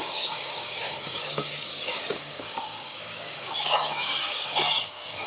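Canister vacuum cleaner running with a steady hiss and low hum while its nozzle rubs and knocks about inside the car, with a handful of short knocks, the clearest about four and five seconds in.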